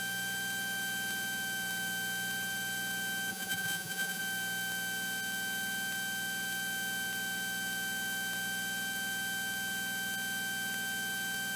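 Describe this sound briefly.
Steady drone of a Cessna 182T's six-cylinder Lycoming IO-540 engine and propeller at climb power, overlaid by a steady high electrical whine that holds one pitch throughout.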